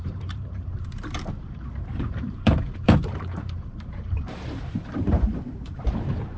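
Boat engine idling with a steady low hum, under knocks and clunks of fishing gear being handled on deck. The loudest are two sharp knocks about two and a half seconds in, as the rod is worked in its gunwale rod holder.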